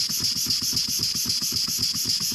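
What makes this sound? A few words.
steam engine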